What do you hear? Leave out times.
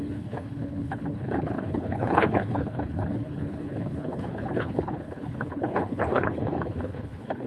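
Electric bike riding over a rutted dirt forest track: steady tyre and frame rumble with sharp jolts over bumps, and a pitched motor hum that comes and goes.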